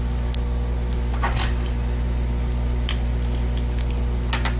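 Scattered light clicks and taps of tweezers and small phone parts being handled on a workbench, some in quick little clusters, over a steady low electrical hum.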